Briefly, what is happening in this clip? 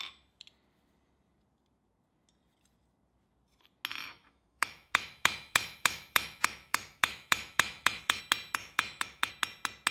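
Small hammer tapping lightly and quickly on steel over an anvil, peening over the pivot rivet of a forged steel nutcracker.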